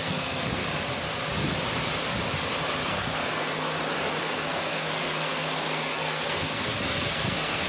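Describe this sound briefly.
Electric pressure washer spraying a fence: a loud steady hiss of the high-pressure jet over the even hum of its pump motor.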